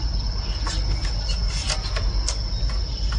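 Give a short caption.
Thin bamboo strips clicking and knocking now and then as they are woven into a bamboo lattice wall panel, over steady outdoor background noise with a constant high-pitched drone and a few faint bird calls.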